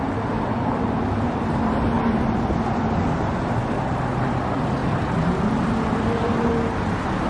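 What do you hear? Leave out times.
BMW 5 Series sedan's engine running as the car creeps forward out of a glass-doored bay, over a steady rumble of background noise.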